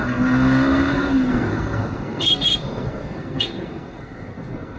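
Yamaha R15 V2's single-cylinder engine running at low speed under light throttle. It holds a steady note, then eases off about one and a half seconds in, over wind and road rumble. A few short high-pitched beeps come about halfway through.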